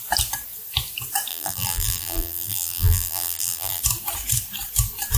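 Wire hand whisk stirring dark chocolate and cream together into a ganache in a glass bowl. It makes faint, irregular clicks and scrapes against the glass, with soft knocks, a few a second.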